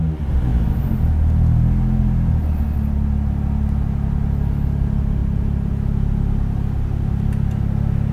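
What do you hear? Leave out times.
Toyota Soarer 2.5GT-T's 1JZ-GTE twin-turbo inline-six starting up, heard from inside the cabin. A few short beeps come first.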